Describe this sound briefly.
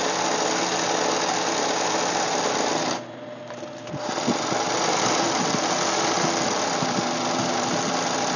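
Singer 20U industrial zig-zag sewing machine running steadily as it stitches freehand embroidery through hooped fabric.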